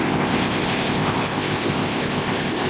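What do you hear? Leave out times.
Brown floodwater torrent rushing past, a loud, steady, even rush of water.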